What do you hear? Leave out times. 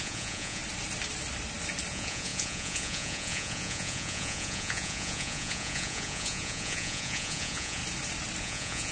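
Steady rain falling through tree leaves onto the ground, with individual drops ticking close by at irregular moments.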